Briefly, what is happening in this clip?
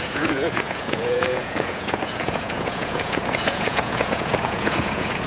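Footsteps of many runners passing at a jog on a paved path: a dense, irregular patter of footfalls.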